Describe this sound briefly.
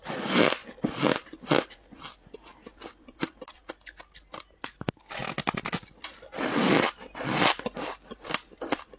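Close-miked biting and chewing of packed freezer frost.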